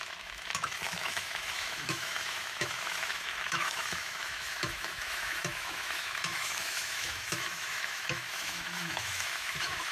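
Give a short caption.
Chicken pieces sizzling in hot oil in a metal wok.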